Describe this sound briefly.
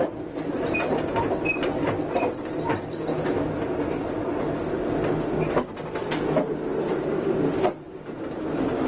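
Electric tram running on street track.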